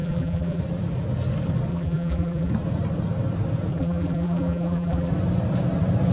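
Steady low engine rumble, like a motor vehicle running nearby, with a few faint high chirps about two to four seconds in.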